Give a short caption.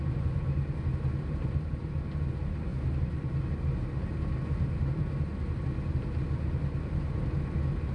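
Claas Lexion combine running steadily while harvesting soybeans, heard inside the cab: a continuous low engine and threshing drone with a thin, constant high whine over it.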